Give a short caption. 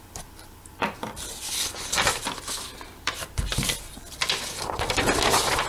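A large sheet of paper rustling as it is picked up, slid and turned over by hand, in several separate swishes.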